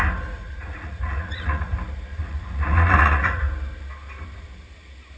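Wind buffeting an outdoor camera's microphone: a low rumble that swells to its loudest gust about two and a half seconds in, then eases off.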